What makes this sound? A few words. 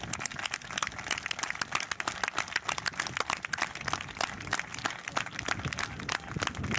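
applause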